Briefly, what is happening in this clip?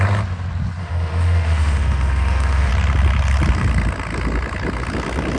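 International Harvester tractor engine running steadily under load as it pulls a plow through the soil.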